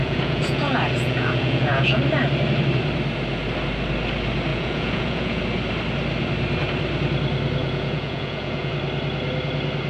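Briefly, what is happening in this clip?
Inside a 2018 Ursus CitySmile 12LFD city bus: its Cummins ISB6.7 diesel engine and Voith automatic gearbox are running.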